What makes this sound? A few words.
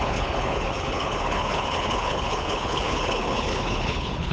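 diesel locomotive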